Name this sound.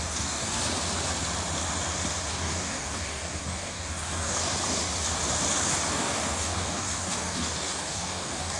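waves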